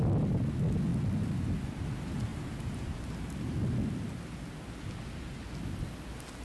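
Rolling thunder: a loud low rumble that starts suddenly, swells again about three and a half seconds in and then dies away, over a steady hiss of rain.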